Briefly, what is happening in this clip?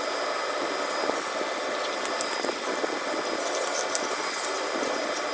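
A Rottweiler chewing and crunching raw turkey necks, cracking the bones: irregular sharp cracks and wet chewing noises.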